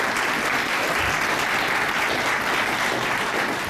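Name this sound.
audience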